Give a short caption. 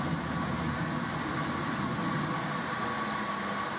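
Porto Metro light-rail tram running through a tunnel, heard from inside the cab: a steady rumble of wheels on rail with a constant whine.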